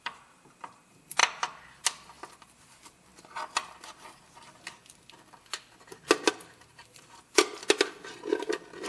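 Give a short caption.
2005 Dodge Caravan's new parking brake cable and its metal end fittings clicking, knocking and rattling as it is fed by hand through a hole in the underbody. The clicks come irregularly in short clusters, with rustling handling noise between.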